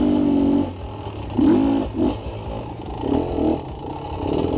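2017 Beta 250 RR two-stroke dirt bike engine revving on and off at low speed. It is held up briefly at the start, then blipped three more times, the pitch rising and falling with each burst of throttle.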